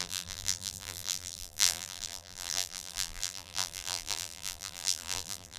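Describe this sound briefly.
Foil trading-card pack being handled and torn open: a fast run of crisp crinkles and crackles.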